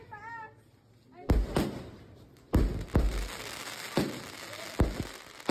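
A 'Dragon' 16-shot consumer fireworks cake firing: about seven sharp bangs at uneven intervals, some in quick pairs, as shells launch and burst, with a hiss between the bangs in the middle.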